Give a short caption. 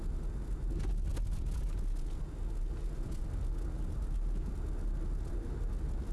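Mitsubishi Endeavor's 3.8-litre V6 and road noise heard from inside the cabin as the SUV accelerates under part throttle: a steady low rumble.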